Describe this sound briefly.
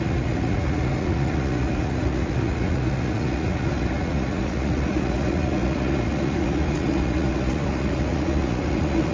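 Heavy diesel road-construction machinery running steadily, a constant low hum without change in pitch or level.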